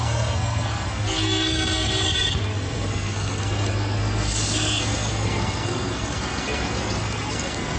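Street traffic with a steady low hum, and a vehicle horn honking for about a second, roughly one and a half seconds in. A shorter, higher beep follows near the middle.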